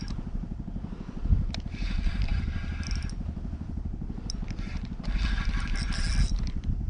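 Wind buffeting the microphone in a heavy low rumble, over the scraping whir of a spinning reel being cranked to bring in a hooked fish.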